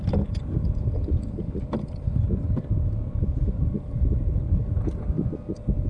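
Wind buffeting a GoPro microphone, a fluttering low rumble, with a few light clicks and knocks near the start and about one and a half seconds in as a small fish is handled and unhooked with pliers.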